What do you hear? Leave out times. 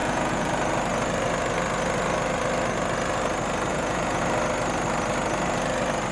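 Scania R410 Euro 6 truck's 13-litre six-cylinder diesel engine idling steadily.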